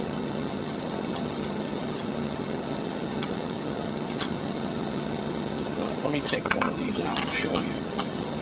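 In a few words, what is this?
hand tools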